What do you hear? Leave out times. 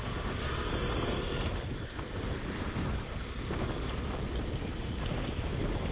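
Wind rushing over the microphone of a moving motorcycle, a steady dense rumble and hiss, with the bike's single-cylinder engine running underneath.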